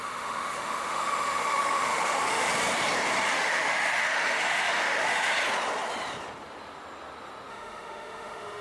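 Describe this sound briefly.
Two SBB passenger trains passing.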